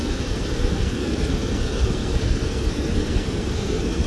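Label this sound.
vehicle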